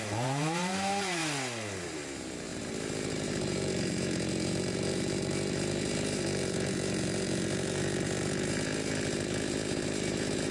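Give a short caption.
Chinese-made two-stroke chainsaw running: it idles with the pitch slowly climbing.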